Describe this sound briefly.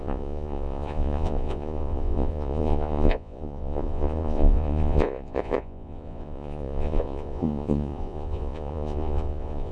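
Off-road 4x4's engine running at low revs as it crawls over rock, its pitch rising and falling a little, with tyres crunching and scattered knocks of stone against the vehicle.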